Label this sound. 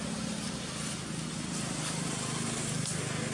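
engine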